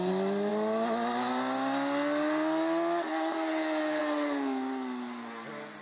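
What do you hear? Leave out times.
Racing superbike engine at full race pace. The pitch falls as it slows for bends and climbs as it accelerates out, again and again. The sound breaks off and jumps several times.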